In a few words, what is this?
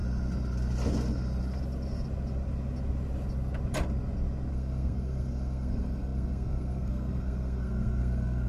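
backhoe loader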